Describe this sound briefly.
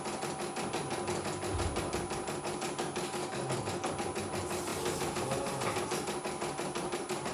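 CNY E900 portable computerized embroidery machine stitching out a design: rapid, even needle strokes over a steady motor hum.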